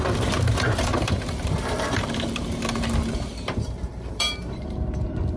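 Old steam locomotive being dragged out by a cable: repeated clanks, knocks and creaks of rusted metal over a steady low rumble.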